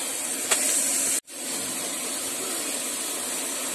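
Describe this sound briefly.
Metal lathe running with cutting coolant pouring onto the spinning workpiece: a steady whirring hiss.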